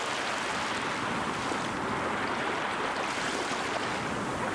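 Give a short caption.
Steady rushing and splashing of churning, frothy water.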